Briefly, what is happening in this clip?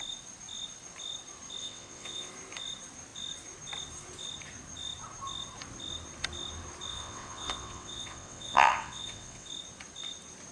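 Crickets chirping in a steady, evenly pulsing high trill. A few sharp knocks stand out over it.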